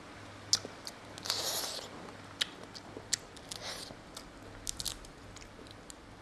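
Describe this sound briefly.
Close-up eating of steamed roe-filled mud crab.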